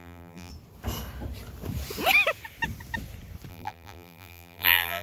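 Someone sliding down a plastic playground slide: a rumbling rub of clothing on plastic, then a rising squeal and a few short laughs about halfway through.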